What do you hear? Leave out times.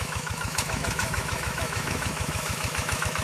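Quick G1000 two-wheel hand tractor's single-cylinder diesel engine chugging steadily under load as the tractor pulls a moldboard plough through wet paddy mud.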